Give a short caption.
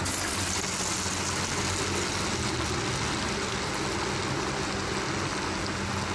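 Hot oil sizzling steadily as grated-cassava balls deep-fry in a wok.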